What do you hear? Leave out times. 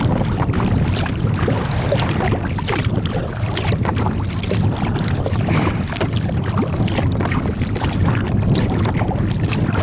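Choppy water splashing and slapping against a sea kayak's hull as it moves through small waves, with wind rumbling on the microphone.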